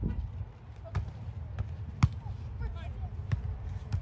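Beach volleyball rally: four sharp slaps of hands and forearms striking the ball, about a second in, near two seconds, loudest just after two seconds, and again at three and a half seconds, over a steady low rumble.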